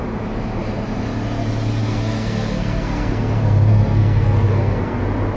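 Road traffic, cars passing on the road: a swell of tyre noise about one and a half to two and a half seconds in, over a steady low hum that grows louder around three and a half seconds in as another car approaches.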